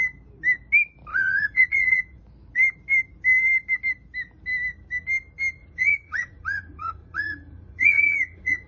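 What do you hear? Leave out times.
Cockatiel whistling a tune: a quick run of short, clear whistled notes.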